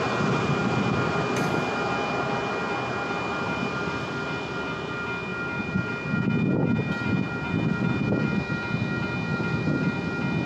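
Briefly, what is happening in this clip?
Railroad crossing bell ringing steadily while a Trackmobile railcar mover pulls Herzog ballast hopper cars through a grade crossing.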